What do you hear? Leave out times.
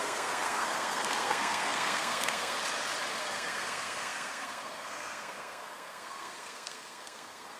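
Road traffic.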